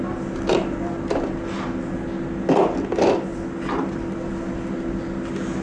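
A few light plastic clicks and knocks as a toy quadcopter and its small FPV camera are handled, the loudest pair about two and a half seconds in, over a steady low hum.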